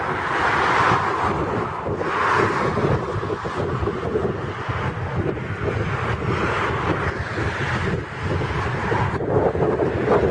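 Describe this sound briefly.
Wind buffeting the camera microphone, with the tyre and engine noise of fast motorway traffic passing below, swelling and fading a few times.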